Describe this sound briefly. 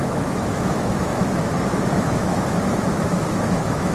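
A small creek in flood after heavy rain: swollen, muddy water rushing and churning over a plank in a steady rush of noise.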